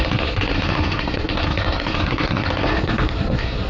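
Stick blender running in cold-process soap batter in a plastic jug, a steady low hum under a rapid, fine clicking rattle, with one sharper knock about a third of the way in. The batter is being blended up to trace after juice has been added.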